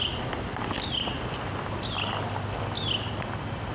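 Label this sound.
bird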